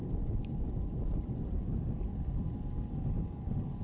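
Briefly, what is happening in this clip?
Loud, gusting wind buffeting an action camera's microphone on an open boat, with a faint steady whine under it.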